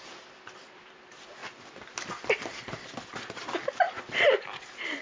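A Border Terrier and a Chihuahua-Dachshund cross puppy play-fighting: short yips and whines that bend up and down in pitch, several in quick succession from about two seconds in, with scuffling. The loudest calls come near the end.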